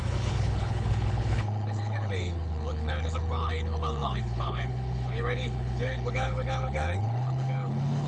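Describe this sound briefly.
Koenigsegg Regera's twin-turbo V8 running low and steady.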